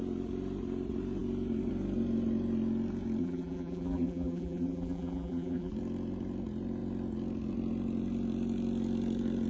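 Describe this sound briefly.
MV Agusta Brutale 1000 RR's inline-four engine idling steadily through an Arrow aftermarket exhaust.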